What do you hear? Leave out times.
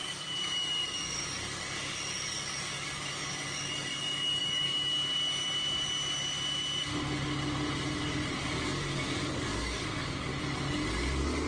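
Dodge Ram's Cummins turbodiesel doing a burnout: it runs steadily with a high whistle.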